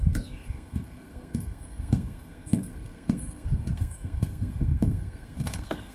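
Wooden pestle pounding roasted peanuts in a stone mortar: dull thuds about two to three a second, some with a gritty crunch as the nuts are crushed.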